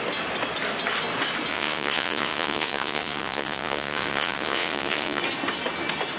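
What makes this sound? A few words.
train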